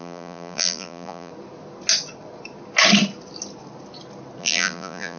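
Scissors snipping open small water-filled plastic squeeze toys over a basin of water, with the liquid splashing: five short sharp sounds about a second apart, the longest with a low thud about two and a half seconds in.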